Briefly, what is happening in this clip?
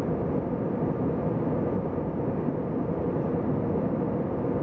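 Cabin noise inside an Airbus A320 in flight: the engines and the air rushing past the fuselage make an even, deep rush with a faint steady hum in it.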